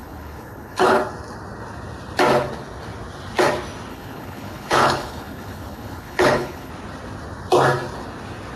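Japanese hewing axe (masakari) chopping down the side of a round log, shaving it vertically: a steady run of sharp blade strikes into the wood, about three every four seconds, each fading quickly.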